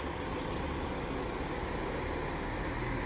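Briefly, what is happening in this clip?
Diesel engine of a Cometa intercity coach running as the coach moves slowly past close by: a steady low rumble.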